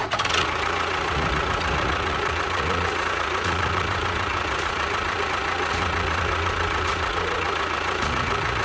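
A machine running steadily: an even mechanical noise with a constant whine through it. It starts abruptly just after the beginning.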